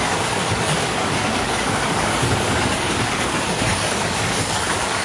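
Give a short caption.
Toy electric trains running on metal track: a steady rushing rumble of metal wheels on the rails as a steam locomotive with red passenger cars passes.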